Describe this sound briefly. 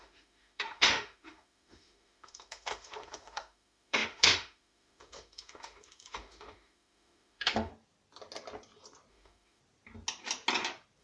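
A 43-piece screwdriver set being unpacked from its clear plastic case: irregular clicks and snaps of the plastic case and tray, with light metallic clatter of bits, sockets and the T-handle driver being lifted out and set down. A few sharper snaps stand out among the handling noise.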